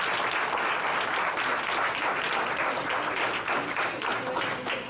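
A small group applauding in a room, claps dense at first and thinning out to scattered claps near the end.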